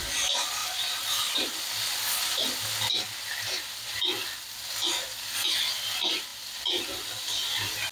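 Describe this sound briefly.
Wood ear mushrooms and aromatics sizzling in a steel wok while a metal spatula scrapes and clinks against the pan in irregular stir-frying strokes.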